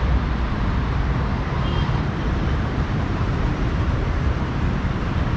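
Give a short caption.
Steady road traffic noise.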